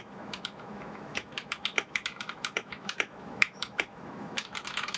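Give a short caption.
Typing on an RK71 mechanical keyboard fitted with milky green linear switches and lubed stabilizers.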